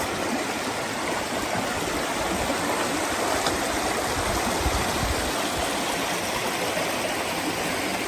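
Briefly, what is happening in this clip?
Creek water rushing steadily.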